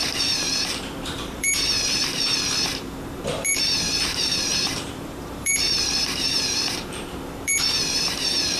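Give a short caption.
CADD Legacy ambulatory infusion pump priming IV tubing with the prime button held down.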